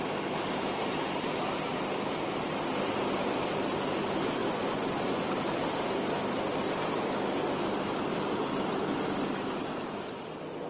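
Steady rushing, water-like noise with a faint low hum at a flood-pumping site where large hoses carry pumped floodwater; it dips briefly near the end.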